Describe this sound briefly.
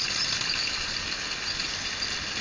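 Trials motorcycle rolling down a loose gravel track: a low engine note under the noise of tyres on stones and wind on the helmet microphone.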